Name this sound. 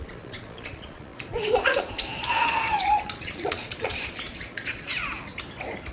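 baby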